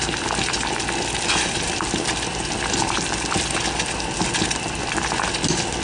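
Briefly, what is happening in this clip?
Saucepan of tom yum broth bubbling on the stove.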